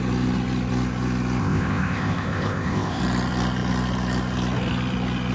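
Sonalika tractor's diesel engine running at a steady speed while the tractor is driven along the road, its pitch and level holding even throughout.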